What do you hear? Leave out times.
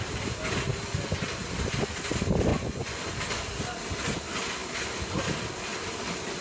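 A wave tank's motor-driven wave maker running, with repeated knocks and water rushing in the tank.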